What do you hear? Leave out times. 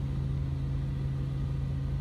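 Helicopter engine and rotor noise heard inside the cabin in flight: a loud, steady low drone.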